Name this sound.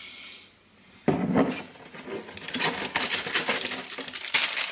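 plastic wrapper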